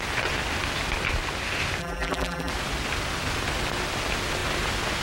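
Steady hiss of an old black-and-white film's optical soundtrack, with a few scattered faint clicks.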